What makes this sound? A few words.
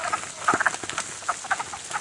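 frog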